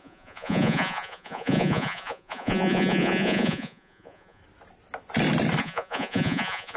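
Preco petrol chainsaw's small two-stroke engine firing in about eight short bursts, each a second or less, dropping away between them as it is being started.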